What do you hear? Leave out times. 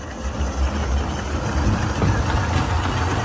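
Bachmann Gen 1 Norfolk & Western J-class 4-8-4 model steam locomotive running along the track under power: a steady whir from its small motor and gear drive, fitted with 3D-printed replacement gears.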